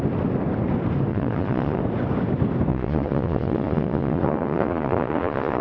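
Steady wind buffeting the camera microphone over the rush of water along a Laser dinghy's hull as it sails at about 7 knots through choppy water.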